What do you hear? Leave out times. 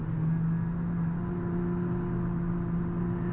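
JCB Fastrac 4220 tractor's diesel engine running steadily while the tractor pushes a front snow plow.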